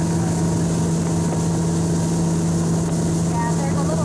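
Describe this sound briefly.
Towing motorboat's engine running at a steady, unchanging pitch at speed, over a constant hiss of wind and churning wake water.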